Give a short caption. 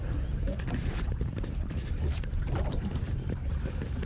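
Steady low hum of a boat's engine at sea, with wind buffeting the microphone and scattered small knocks and crackles.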